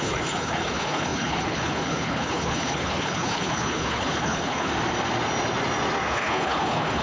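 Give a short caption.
Peterbilt semi tractor's diesel engine pulling a loaded lowboy trailer past, a loud low drone whose pitch shifts as it accelerates.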